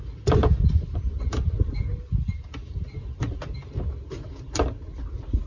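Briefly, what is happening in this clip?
Scattered sharp clicks from the rocker switches and fuse-holder caps of a boat's 12-volt DC switch panel being pressed and handled, over a low rumble.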